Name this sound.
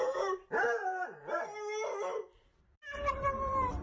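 dog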